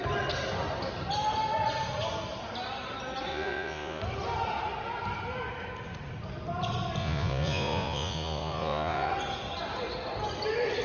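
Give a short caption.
Basketball game on an indoor hardwood court: the ball bouncing repeatedly as it is dribbled, with many voices calling and shouting, all echoing in a large gym.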